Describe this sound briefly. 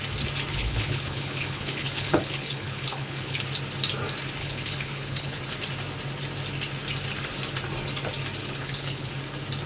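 Meatballs frying in a pan of fat.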